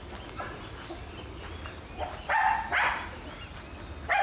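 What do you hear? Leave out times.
A dog barking in short bouts of two or three barks, four bouts in all.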